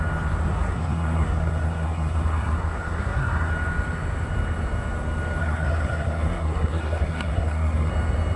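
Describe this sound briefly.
Twin rear-engine jet airliner at takeoff thrust as it rolls and climbs away: a steady low roar with a thin, high, steady engine whine over it.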